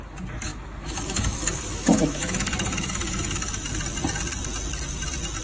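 Handheld battery-powered milk frother whirring steadily as its wire whisk spins in a mug of hot chocolate, starting about a second in; a light knock sounds about two seconds in.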